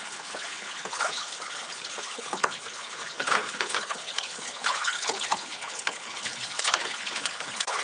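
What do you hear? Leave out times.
Water running from a hose into a lobster tank, with scattered sharp knocks of shells as lobsters are handled.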